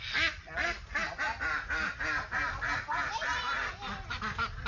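Ducks quacking in a run of short, rapid calls, several a second.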